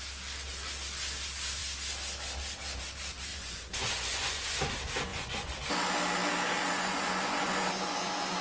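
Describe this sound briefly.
Hand rubbing across a wood surface.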